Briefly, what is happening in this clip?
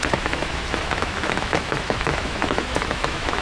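Steady rain falling on wet paving.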